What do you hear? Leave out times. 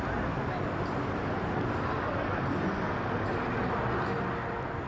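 Busy city street ambience: many voices talking at once over traffic noise.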